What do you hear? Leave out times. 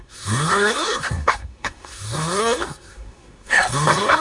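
Tabby cat snoring in its sleep.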